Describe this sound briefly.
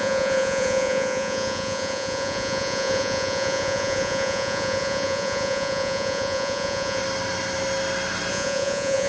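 Corner rounding machine for edge-banded panels running steadily with a high motor whine.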